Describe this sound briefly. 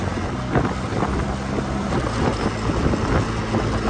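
Benelli TRK 502 X's parallel-twin engine running as the motorcycle rides along, with a steady rush of noise over it.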